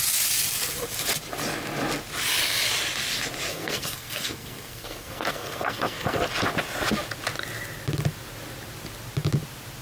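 Paper rustling from a paperback book's pages being handled and the book closed, followed by fingertips tapping and scratching on its cover in quick, irregular clicks, with a couple of soft thumps near the end.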